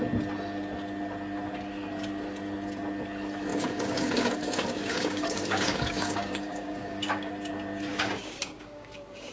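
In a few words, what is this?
appliance hum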